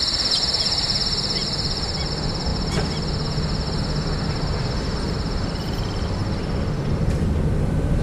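Soundscape of a video installation: a shrill, steady high trill, like insects, over a low rumble. The trill cuts off suddenly about three-quarters of the way through, and the low rumble swells.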